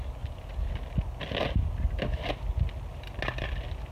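Heavy plastic bag of composted manure being torn and pulled open, crinkling in a handful of sharp crackles over a steady low rumble.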